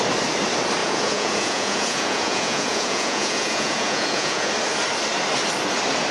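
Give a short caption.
Loaded freight cars of a Union Pacific merchandise train rolling past at a crossing: the wheels on the rails make a steady, loud, continuous noise.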